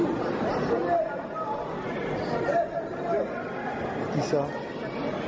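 Indistinct chatter of many people talking at once, steady throughout with no single clear voice.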